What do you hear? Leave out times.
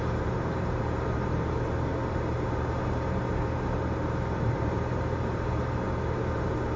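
Steady low hum with an even background hiss, unchanging throughout.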